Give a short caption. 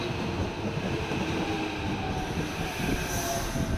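Keikyu electric commuter trains passing a level crossing at speed, wheels clattering over the rail joints.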